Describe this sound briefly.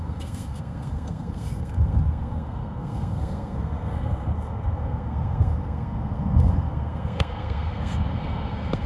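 Steady low rumble of a moving vehicle, with scattered clicks and knocks.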